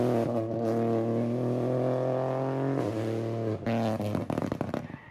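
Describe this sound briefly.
Rally car engines revving hard as the cars come past, the pitch climbing through each gear and dropping at every shift, over several separate passes. Late on, a quieter stretch is broken by a run of sharp cracks and pops.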